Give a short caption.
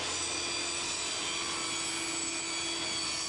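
Table saw running while a pine board is ripped lengthwise.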